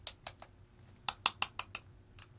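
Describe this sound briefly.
A small metal tool scraping and chipping pressed eyeshadow out of its compact pan, in short bursts of quick scratchy strokes.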